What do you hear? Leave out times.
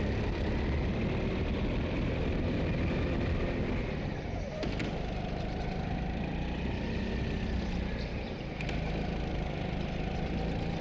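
Indoor rental kart's engine heard from the driver's seat, running hard.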